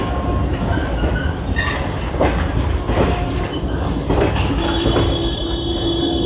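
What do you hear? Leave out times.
Indian Railways passenger coach running over the rails, heard from the train itself: a steady low rumble with irregular clacks as the wheels cross rail joints and points.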